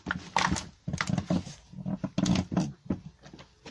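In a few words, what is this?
can crusher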